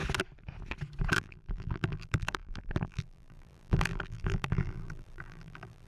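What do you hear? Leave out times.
Clicks, knocks and rattles of an action camera being handled on its mount aboard a fishing kayak, in several clusters over a low steady rumble.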